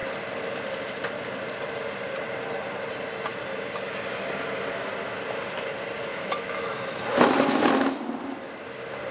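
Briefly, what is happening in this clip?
QTJ4-26A concrete block-making machine running with a steady mechanical hum, short loud surges and sharp clanks.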